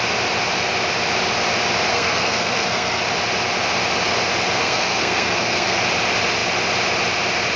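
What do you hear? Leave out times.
Tourist boat's engine running steadily at cruising speed: a loud, unchanging drone with a faint steady hum in it.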